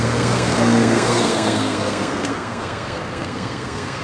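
A motor vehicle's engine runs with a low, steady hum over street noise, fading away after about two seconds.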